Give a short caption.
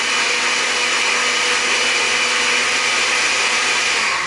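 Countertop blender running steadily as it blends watermelon into a slushy.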